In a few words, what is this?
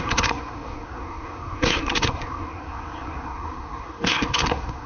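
rifle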